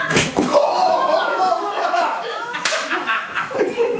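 Two sharp whip strikes, one shortly after the start and another about two and a half seconds later, over voices.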